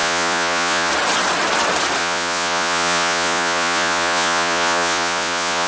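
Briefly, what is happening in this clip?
Steady rain falling.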